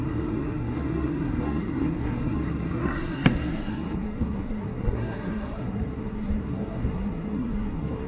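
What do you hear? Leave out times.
An engine drones steadily in a low hum.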